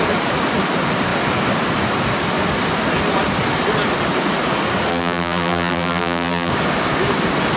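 Steady rushing of a rocky creek, an even hiss with no change in level.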